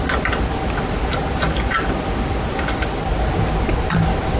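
Scattered light clicks and taps of hard plastic as the parts of a 1:24 scale model truck cab are handled and fitted, with a louder knock about four seconds in, over a faint steady hum.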